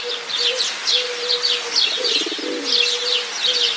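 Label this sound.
pigeon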